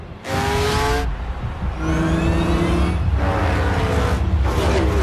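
Stock-car racing engines at full speed: a run of engine notes rising in pitch as cars accelerate, over a steady low rumble, with one car passing by near the end, its pitch dropping.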